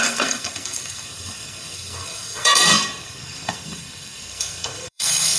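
A metal lid is set on the cooking pot with a single sharp clank that rings briefly, covering the masala to simmer.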